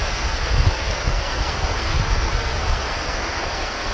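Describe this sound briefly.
Shallow rocky brook rushing steadily over stones and riffles.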